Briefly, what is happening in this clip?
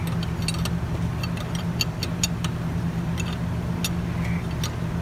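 Irregular light metal clicks and ticks of a wrench turning the center bolt of a pulley installer tool as it presses the water pump drive pulley onto the camshaft, over a steady low hum.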